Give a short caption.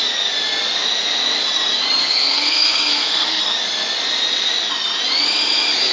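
Small electric coaxial RC helicopter's motors whining and rotors spinning just below hover, the pitch rising and falling again and again as the rudder is wagged back and forth. A few faint clicks.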